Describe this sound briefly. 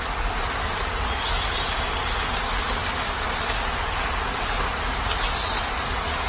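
Heavy rain falling in a steady hiss.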